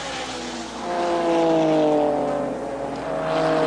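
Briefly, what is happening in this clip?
Rothmans Porsche 956 racing car's turbocharged flat-six engine running at speed through corners.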